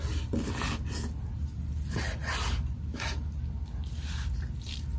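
Knife slicing through a charred, crusty skirt steak onto a wooden cutting board: a series of short scraping cuts, irregularly spaced.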